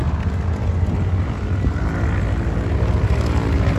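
Radial piston engines of several WWII-era propeller warbirds running on the ramp: a steady low engine drone that grows louder toward the end.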